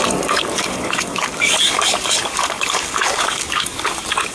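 Puppy lapping water from a metal bowl: a quick, irregular run of wet clicks, several a second.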